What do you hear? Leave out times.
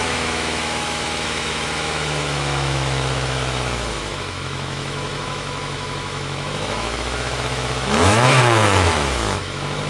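A Honda H22A 2.2-litre VTEC four-cylinder in a 1995 Civic, still warming up after the day's first cold start.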